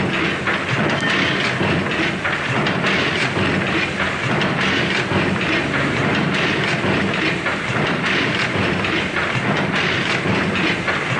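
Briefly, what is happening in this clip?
Large horizontal cross-compound steam pumping engine running at a steady pace. Its valve gear and running parts give a dense, even clatter over a hiss of steam.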